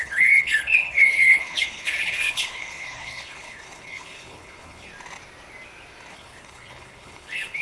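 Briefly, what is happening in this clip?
A songbird singing.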